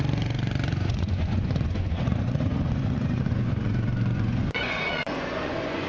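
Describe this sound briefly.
A vintage motorcycle engine running at idle close by, a steady low throb.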